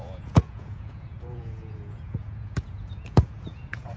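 Two sharp thuds of a football being struck, about three seconds apart, the second the louder, with a softer knock shortly before it.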